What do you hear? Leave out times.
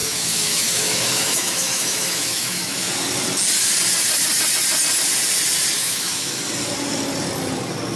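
Electric angle grinder with an abrasive disc grinding welded joints on a square steel tube frame: a continuous high, hissing scrape of disc on metal that rises and falls as the pressure changes.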